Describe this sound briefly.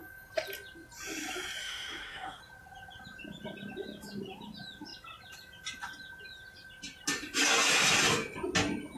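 Electric arc welding on a steel bar.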